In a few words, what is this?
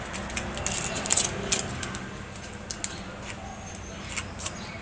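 paper handling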